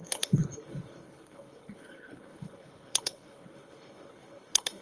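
Computer mouse clicking, faint: three quick pairs of clicks, just after the start, about three seconds in and near the end, as points of a section line are picked in the CAD program. A soft low thump follows the first pair.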